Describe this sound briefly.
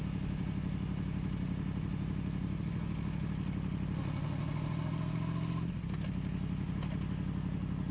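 Yamaha MT-10 SP's crossplane inline-four engine running steadily at low speed.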